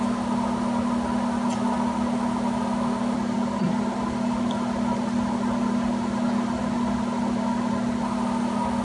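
Steady low hum with fainter higher steady tones over it, like a running appliance or machine, and a single soft knock about three and a half seconds in.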